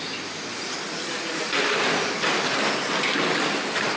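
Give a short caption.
R/C short-course trucks racing on a dirt track: a steady mix of small motors and tyres on dirt.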